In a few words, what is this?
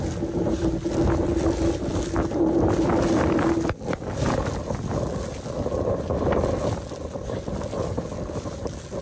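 wind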